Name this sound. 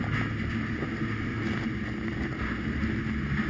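freight train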